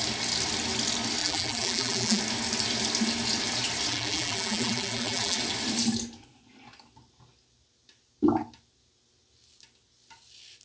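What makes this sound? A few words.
tap; safety razor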